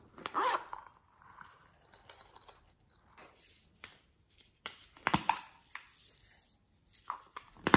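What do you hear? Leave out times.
Silicone pop-it fidget toys and foam squishy toys handled and pressed by hand: irregular crinkles, pops and scrapes.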